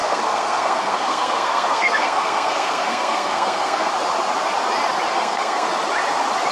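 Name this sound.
bird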